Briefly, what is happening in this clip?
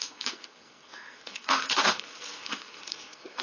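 Unboxing sounds: scissors cutting packing tape and cardboard flaps being handled.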